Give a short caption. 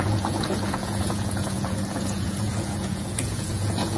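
Bhatura dough sizzling and bubbling as it deep-fries in hot oil in a kadhai.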